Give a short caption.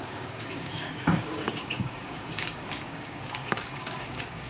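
Raw ground beef being mixed by hand in a bowl: irregular wet squishing with scattered small clicks.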